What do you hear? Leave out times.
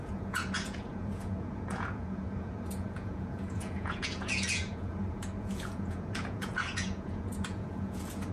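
Green-cheeked conure eating from a stainless steel bowl: scattered short crunches and beak clicks against the metal.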